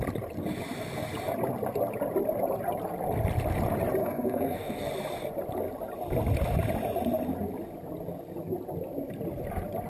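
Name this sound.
scuba bubbles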